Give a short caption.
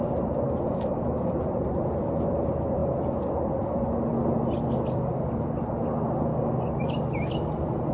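Steady outdoor ambience: a low hum and rumble throughout.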